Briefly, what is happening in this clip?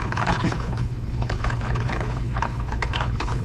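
Carded Matchbox die-cast cars in plastic blister packs clicking and rattling against each other as a hand flips through them on a store peg, in quick irregular clatters, over a steady low hum.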